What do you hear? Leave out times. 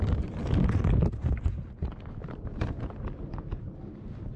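Heavy fabric car cover rustling and scraping as it is pulled off the car, the cloth rubbing directly against the microphone.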